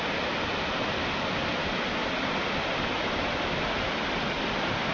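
Waterfall pouring down a rocky gorge: a steady, even rush of falling water.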